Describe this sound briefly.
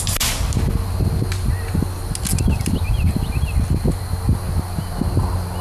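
Three shots from a .22 calibre FX Dreamline PCP air rifle with a 700 mm slug liner, firing 17.5-grain slugs.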